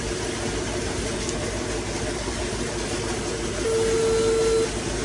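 Tubewell pump motor running with a steady low hum. Near the end, a phone plays one steady ringback beep about a second long while a call waits to be answered.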